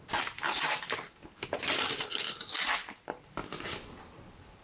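A sticker packet's wrapper being torn open and crinkled by hand, in four short ripping, rustling bursts over the first four seconds.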